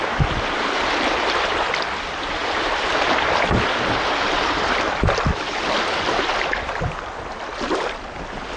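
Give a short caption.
Water lapping and splashing at a reservoir shore: a steady rushing noise that swells and fades, with a few sharp knocks.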